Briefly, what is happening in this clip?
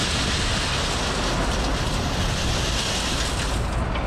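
Road salt pouring from a wheel loader's bucket through the steel grate into a plow truck's sander hopper.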